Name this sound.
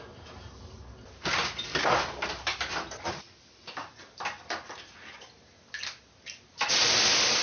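sauna stove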